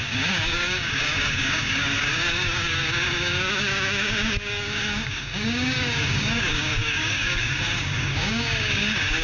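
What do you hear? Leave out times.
Supermini-class motocross dirt bike engine under race throttle.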